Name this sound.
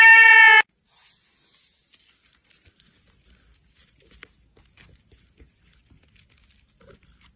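cat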